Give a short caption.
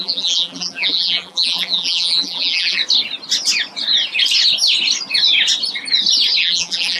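Small songbirds chirping and twittering in a dense, busy chorus of quick high notes.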